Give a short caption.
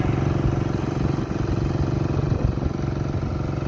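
A motor running steadily, its hum holding one unchanging pitch throughout.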